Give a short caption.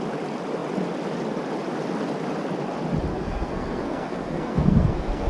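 Swift, rain-swollen river riffles rushing steadily around a wading angler.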